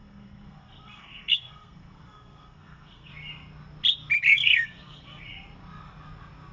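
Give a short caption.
Red-whiskered bulbul singing.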